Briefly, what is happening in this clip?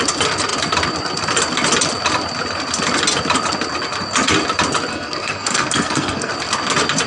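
Motor-driven rotisserie spits turning: a steady mechanical whine under a fast, continuous clatter from the sprocket gear drive, with louder clicks at irregular intervals.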